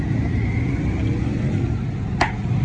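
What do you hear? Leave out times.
Steady low rumble of busy street traffic.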